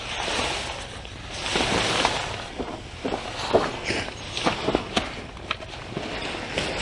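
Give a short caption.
Nylon fabric of a Clam Voyager pop-up screen shelter rustling and flapping in irregular bursts as the collapsed shelter is pulled open and its panels are pushed out, with a few sharp knocks from the frame and footsteps on gravel.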